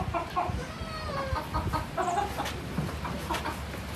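Barnyard animals calling: a run of short pitched calls, several a second, with one longer falling call about a second in, thinning out after the first two and a half seconds.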